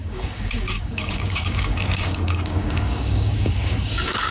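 Small die-cast metal toy trains being handled on a bed: a few light clicks and clinks in the first couple of seconds, then a brief scuffing noise near the end.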